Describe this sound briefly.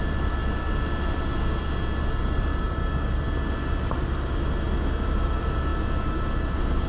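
Helicopter engine and rotor running in flight.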